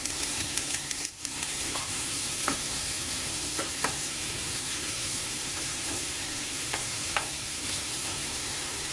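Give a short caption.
Diced potatoes, vegetables and sucuk sizzling steadily in oil in a frying pan.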